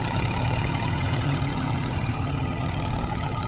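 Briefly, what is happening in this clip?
Swaraj 855 FE tractor's diesel engine running steadily under load while it drives a rotavator through a flooded paddy field.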